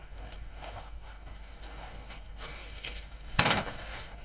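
Handling noise from working on a heater unit on a steel workbench: scattered small knocks and clicks, with one sharp, loud knock about three and a half seconds in.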